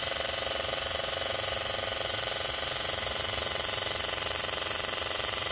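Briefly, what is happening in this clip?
Homemade PVC-pipe coffee maker running while it brews, giving a steady mechanical buzz.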